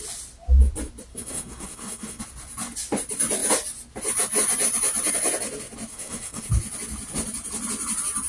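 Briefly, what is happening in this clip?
Drawing strokes scratching on sketchbook paper, in quick uneven runs with short pauses, faint.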